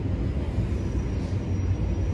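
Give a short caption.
Steady low rumble and hum inside a Toronto Rocket subway car on TTC Line 1, with no sharp events.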